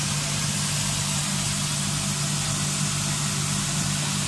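Breaded chicken pieces deep-frying in a pan of hot oil, sizzling steadily, over a steady low mechanical hum.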